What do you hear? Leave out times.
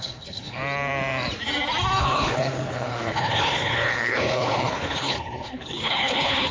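A yard full of young sheep bleating, with many overlapping calls one after another.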